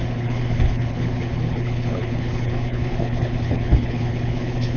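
Steady low hum of a car idling, heard from inside the cabin, with a couple of faint knocks.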